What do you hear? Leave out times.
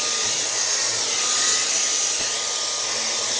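Cordless handheld vacuum cleaner running steadily with a high motor whine as its nozzle is drawn over a car floor mat.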